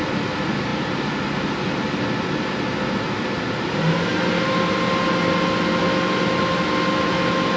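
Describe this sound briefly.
Steady hum of milk-house machinery.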